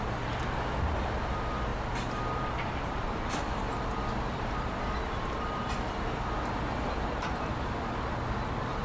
Recorded above water on Tender 1 with SAIC Eco Design Chicago River Works class taught by Linda Keane and Eric Leonardson